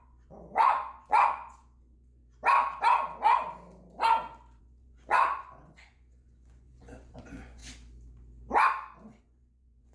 Sound effects > Animals
ANMLDog-Samsung Galaxy Smartphone, CU Cavalier Poodle, Barking Nicholas Judy TDC
A cavalier poodle barking. Performed by Kylie's dog, Umbral. Also useful for a puppy.